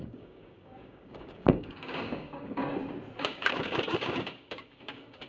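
Airsoft rifle firing in rapid bursts of clicking shots, with one sharp crack about one and a half seconds in. The shots echo off close walls.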